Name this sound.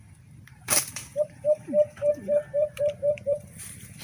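dove call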